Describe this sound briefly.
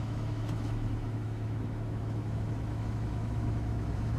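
Steady low engine hum.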